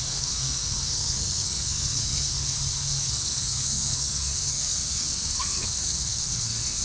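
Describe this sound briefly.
Steady high-pitched drone of a summer insect chorus, with a low steady hum underneath and a few faint bird chirps.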